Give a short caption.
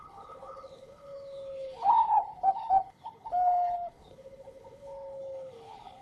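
Bangkok-line zebra dove (perkutut) cooing.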